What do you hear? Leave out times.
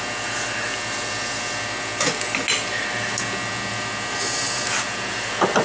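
Light clicks and clinks of metal parts being handled as a Fispa SUP150 mechanical fuel pump is taken apart, its casting and diaphragm lifted off.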